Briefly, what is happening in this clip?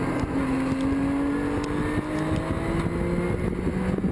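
Race car engine at high revs heard through an onboard camera, its note rising and falling under heavy wind rush on the microphone.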